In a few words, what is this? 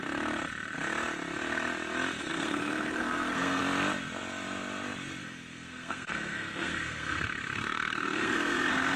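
motorcycle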